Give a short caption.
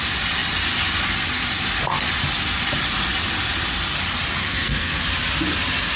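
Marinated pork chops sizzling steadily as they grill.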